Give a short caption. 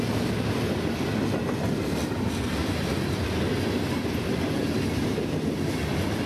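Freight cars of a long mixed train (boxcars, tank cars, covered hoppers) rolling past: a steady rumble of steel wheels on rail with clickety-clack over the joints.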